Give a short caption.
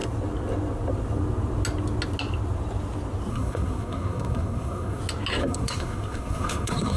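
A few sharp metal clicks and taps as a part is secured in a mini-lathe's four-jaw chuck.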